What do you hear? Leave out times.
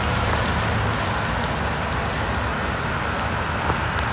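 Full-size SUV driving slowly across a wet parking lot.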